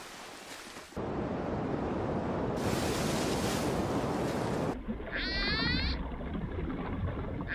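Rushing, splashing water, then two killer whale calls about two seconds apart, each a short squeal that falls in pitch.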